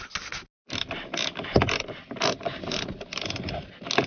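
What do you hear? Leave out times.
Socket ratchet clicking in quick runs as it undoes a 17 mm seatbelt anchor bolt in the car floor.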